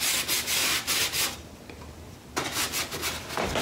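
Chip brush scrubbing liming wax into the crevices of a painted wood panel: a run of short bristly strokes about two a second, a pause of about a second in the middle, then more strokes.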